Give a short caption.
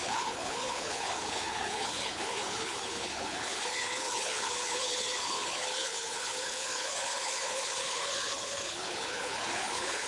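Several 1/8-scale nitro RC buggies racing, their small two-stroke glow engines whining at a high pitch and revving up over and over, the engines overlapping one another.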